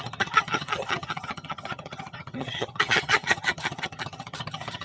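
A small engine running steadily with a rapid, even chugging beat, and a brief louder clatter about three seconds in.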